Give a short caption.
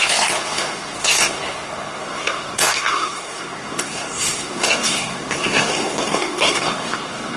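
Bent metal rod scraping and poking through loose, dry garden soil: quiet, irregular scratchy scrapes.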